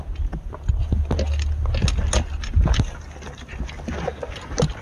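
Irregular clicks and knocks of footsteps and goat hooves on rock, with clothing rubbing near the body-worn microphone and a low rumble underneath.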